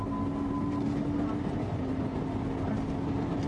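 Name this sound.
police siren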